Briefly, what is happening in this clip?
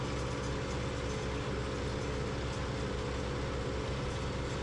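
Diesel engine running steadily at a constant speed, with no change in pitch or load.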